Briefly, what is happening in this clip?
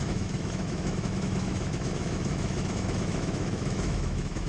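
Briggs & Stratton LO206 four-stroke kart engines idling steadily, with no revving.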